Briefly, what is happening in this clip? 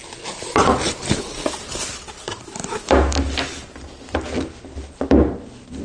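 Crinkling and rustling of the white wrapping around a bird box camera as it is unwrapped, with several sharp knocks and clatters as the camera and its cable are set down on a wooden table.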